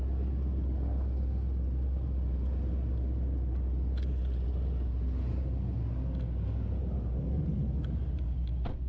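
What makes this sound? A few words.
car engine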